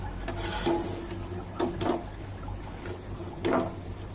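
Perforated metal slotted spoon scraping and clinking against a kadhai as fried pakoras are scooped out of the oil: about six light knocks, the loudest near three and a half seconds in, over a faint frying background.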